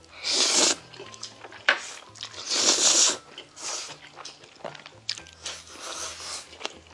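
Jjajang ramen noodles slurped, in three long, loud slurps spaced about two and a half seconds apart, with smaller chewing and mouth sounds between them.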